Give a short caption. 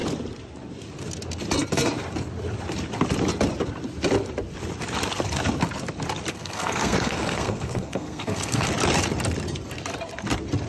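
Hands rummaging through a bin of jumbled secondhand goods: cables, plastic items and hard objects clattering, clinking and rustling in irregular knocks.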